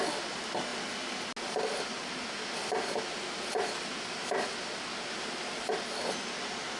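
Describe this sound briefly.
A knife cutting on a cutting board.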